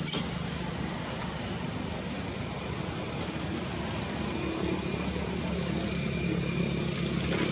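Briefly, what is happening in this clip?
A vehicle engine runs steadily over road noise.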